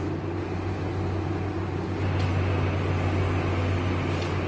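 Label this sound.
hum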